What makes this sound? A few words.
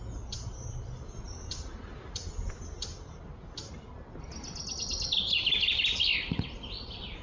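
bird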